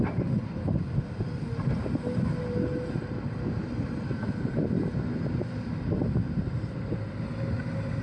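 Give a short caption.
Heavy diesel machinery at work, an excavator loading a tipper truck: a steady engine hum under load with uneven low knocks and rattles throughout.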